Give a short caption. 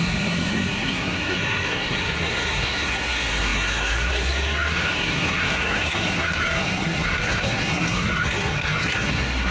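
Komatsu D65EX crawler dozer's diesel engine working under load, its pitch dropping and climbing again several times, with a reversing alarm beeping steadily in two runs and scattered sharp clanks.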